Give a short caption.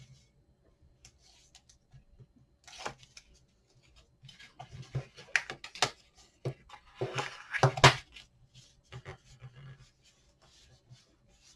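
Black cardstock being pressed and rubbed down by hand and with a folder tool over a taped chipboard panel: scattered rustles, taps and rubs of paper.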